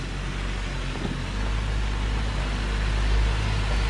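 Jeep Wrangler JL engine running at a low idle as the Jeep creeps down a steep dirt slope, its steady hum growing louder from about one and a half seconds in as it nears.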